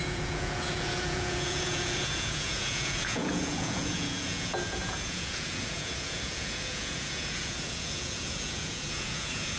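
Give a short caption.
Hydraulic press running with a steady hum.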